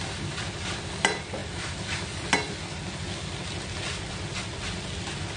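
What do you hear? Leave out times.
Fried rice being stirred in a nonstick frying pan with a spatula.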